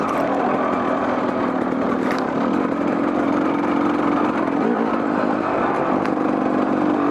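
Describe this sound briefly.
Small off-road vehicle engine running at low, slightly varying revs while riding a trail, with a few sharp clicks.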